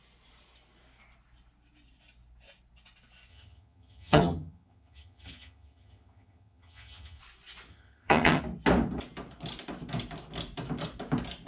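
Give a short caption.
Knocks and clattering of wooden canoe seat frames and their mounting hardware being worked loose and handled.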